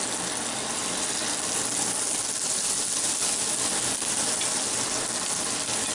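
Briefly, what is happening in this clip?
Butter sizzling and foaming in a preheated cast iron skillet as it is spread around the pan.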